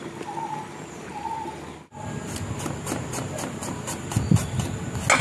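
Potatoes boiling in a steel pot, with a faint short chirp repeating about once a second. Then a kitchen knife chops garlic cloves on a wooden cutting board in quick taps, about three or four a second, with one louder knock near the end.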